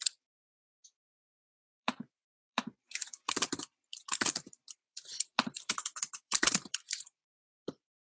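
Typing on a computer keyboard: quick clusters of keystrokes, each run lasting under a second, with short silent pauses between them.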